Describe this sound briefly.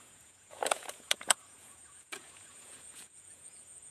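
Swamp-bank outdoor ambience with a steady high-pitched insect buzz.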